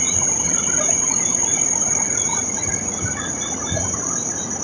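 Insects in a steady high-pitched chorus, one unbroken shrill tone, with faint short chirps scattered through it.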